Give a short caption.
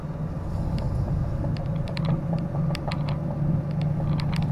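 A vehicle engine running with a steady low hum, with scattered clicks and creaks of rattling throughout.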